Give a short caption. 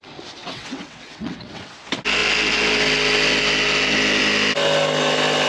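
Bosch jigsaw cutting a wooden panel.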